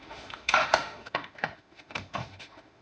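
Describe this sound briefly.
The plastic top case of an HP ProBook 450 G1 laptop being pried apart with a plastic opening tool: irregular clicks and snaps as the case clips release, with rubbing and a few louder knocks as the shell is worked loose and handled.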